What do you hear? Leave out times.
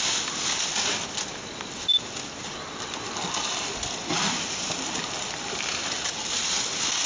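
African bush elephant feeding close by, its trunk tearing at grass and leafy shrubs: irregular rustling, crackling and snapping of vegetation.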